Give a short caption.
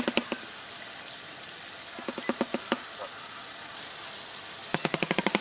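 Shoebill clattering its bill.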